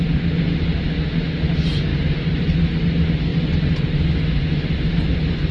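Steady cabin noise inside a Boeing 787 Dreamliner on the ground: an even low hum with a constant drone from the engines and air system.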